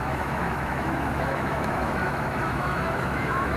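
Steady low rumble of wind buffeting the microphone outdoors, with no distinct event.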